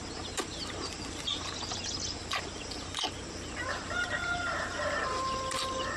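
A chicken clucking and calling in a drawn-out run from about three and a half seconds in, over a handful of sharp clicks and crunches from roasted litchi bugs being peeled and chewed.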